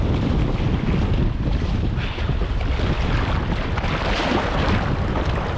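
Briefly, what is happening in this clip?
Wind buffeting the microphone over choppy shallow seawater sloshing and small waves washing over reef rocks, with a few short splashes.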